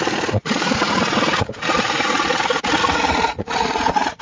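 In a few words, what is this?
hand saw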